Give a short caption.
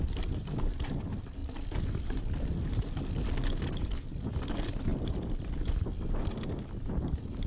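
Mountain bike ridden over a rough, rocky trail: a continuous rumble of tyres on stone with irregular rattles and knocks from the bike's frame and parts.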